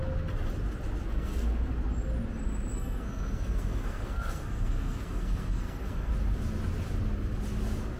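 Steady city street traffic: a continuous low rumble of cars passing on a multi-lane road.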